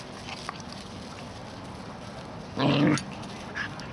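A dog gives one short, low growl about three seconds in, a play growl as the dogs tussle.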